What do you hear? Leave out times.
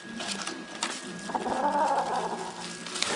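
Hairless cat growling over raw meat in a plastic bag, in four or five long low growls with short pauses between.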